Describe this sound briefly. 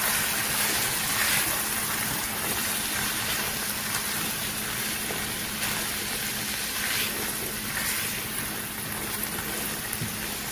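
Black beans and onion sizzling in a stainless-steel frying pan, stirred with a wooden spatula, over a steady low hum.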